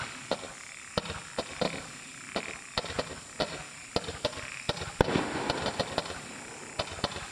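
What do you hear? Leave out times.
A Tai Pan Sergeant Popper 56-shot firework candle (14 mm bore) firing.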